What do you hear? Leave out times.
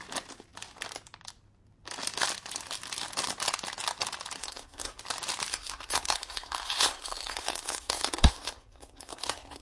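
Foil-lined snack bag crinkling and tearing as it is opened and handled, in long stretches of rustling with pauses.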